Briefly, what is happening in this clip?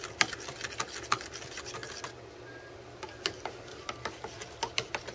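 A spoon stirring chocolate milk quickly in a plastic cup, clinking rapidly against the cup's sides.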